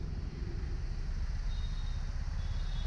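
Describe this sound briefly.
Motorcycle engine running under way, its pitch rising and falling as the rider speeds up and slows, with wind rush on the microphone and surrounding traffic. A few short high horn beeps sound.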